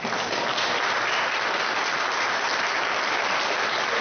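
Audience applauding, building within the first second and then holding steady.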